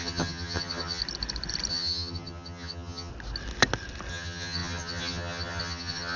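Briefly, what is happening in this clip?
Night chorus of calling insects and frogs: a rapid, evenly repeating high chirp over a fainter steady trill.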